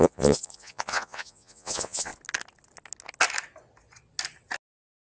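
Scooter fender being fitted back over the wheel by hand: a run of irregular knocks, clicks and scrapes against the frame, cutting off abruptly about four and a half seconds in.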